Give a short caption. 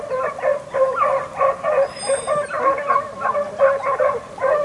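Several hunting dogs barking and baying without pause in quick, overlapping yelps as they run a hare's trail.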